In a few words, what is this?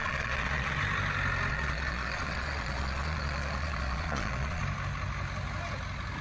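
tow truck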